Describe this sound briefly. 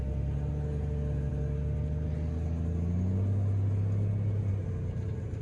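A vehicle engine running steadily.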